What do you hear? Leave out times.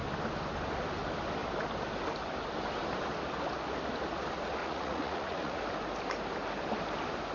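Rushing water of a small mountain river, a steady rush.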